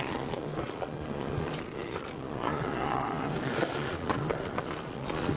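Small clicks and scrapes of an aluminium-framed folding display panel being handled and adjusted, over a steady low hum.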